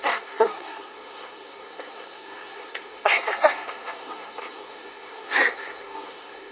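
A horse sniffing and licking at an ice lolly held to its muzzle: a few short, breathy sniffs and wet licks, two close together near the start, a quick cluster around the middle and one more near the end.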